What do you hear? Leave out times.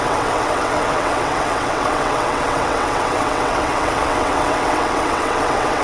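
Vertical milling machine running, its extra-length end mill cutting a slot, under the loud steady hiss of a mist coolant nozzle blowing air and coolant onto the cutter, with a steady hum of machine tones beneath.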